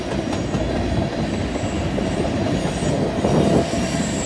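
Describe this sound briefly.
Freight train's tank cars and covered hoppers rolling past on curved track: a steady rumble of steel wheels on the rails, with high flange squeals from the wheels grinding through the curve that come and go several times.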